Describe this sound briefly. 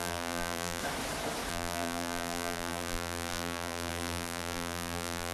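Steady rain falling, with scattered drops ticking on window glass.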